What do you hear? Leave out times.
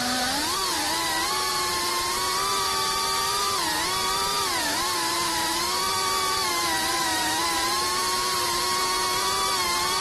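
FPV quadcopter's brushless motors and propellers whining loudly as heard from on board, the pitch rising and falling with the throttle.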